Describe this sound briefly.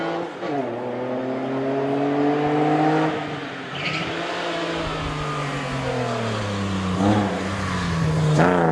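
Competition cars accelerating hard past, one after another, their engines revving up and dropping in pitch at each gear change.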